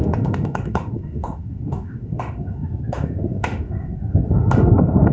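Head massage: a masseur's hands tapping and slapping on a man's oiled head and neck, giving sharp, uneven clicks a few times a second over a steady low background rush.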